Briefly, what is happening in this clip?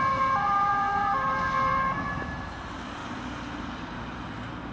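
A convoy of fire engines passing on a wet road: engines running and tyres hissing on the wet surface.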